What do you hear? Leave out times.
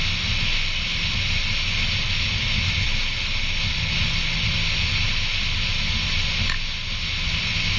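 Steady wind rush and road noise at cruising speed, as picked up by a camera on the hood of a C7 Corvette Z06, with the supercharged V8 droning low and even underneath.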